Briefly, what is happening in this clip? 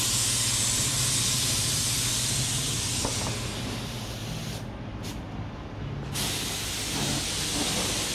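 Compressed air hissing steadily through a gravity-feed spray gun as black epoxy primer is sprayed.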